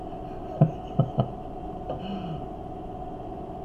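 A man chuckling under his breath: three short breathy catches about a second in, then a brief falling "hmm", over a steady hum in the room.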